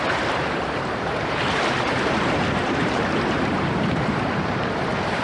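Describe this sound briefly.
Waves washing against the Rhine bank, mixed with wind: a steady rushing noise that swells slightly a few times.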